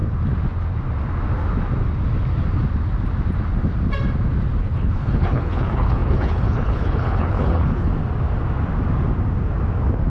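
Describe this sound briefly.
Steady wind and road rumble on the microphone of a vehicle driving through city traffic.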